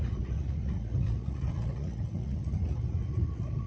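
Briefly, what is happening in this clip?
Airliner cabin noise during the landing roll: a steady low rumble of engines and runway.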